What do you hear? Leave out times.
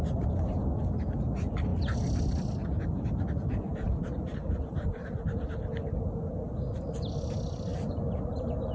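An Australian Shepherd and a Miniature Pinscher play-wrestling, with intermittent dog vocal sounds and scuffling.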